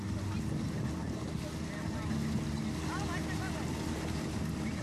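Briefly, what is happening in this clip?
Steady drone of motorboat engines underway, the small Mercury 15 hp outboard on the Lund running at speed close alongside together with the camera boat's own engine, over the rush of water and wind.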